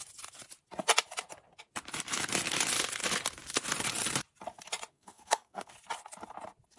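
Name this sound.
plastic wrapper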